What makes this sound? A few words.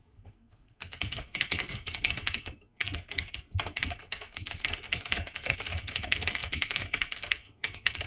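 keyboard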